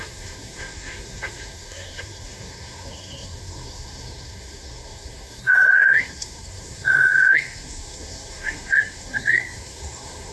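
A few footsteps on forest leaf litter, then two clear whistled notes, each held level and then sweeping sharply up at the end, followed by a few short rising chirps.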